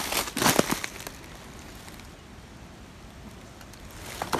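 Footsteps crunching through dry fallen leaves: a run of steps at the start, a quieter stretch of a few seconds, then steps again near the end.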